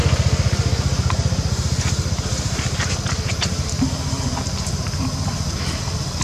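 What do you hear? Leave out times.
A motorbike engine running with a rapid low pulse, fading steadily as it moves away.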